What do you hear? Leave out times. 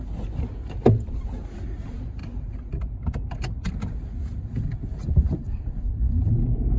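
Nissan Armada SUV's V8 running at idle.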